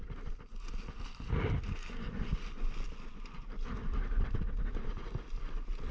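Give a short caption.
Dry brush and grass rustling, crackling and snapping as it is pulled and broken off by hand, with a steady low rumble of wind on the microphone.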